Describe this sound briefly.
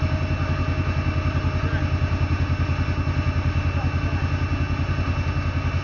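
A vehicle engine idling with a steady, even beat.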